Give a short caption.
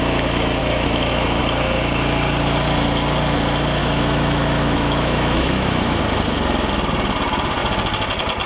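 16 HP PowerMax snowblower engine running steadily at its governed top speed, adjusted to about 3600 rpm.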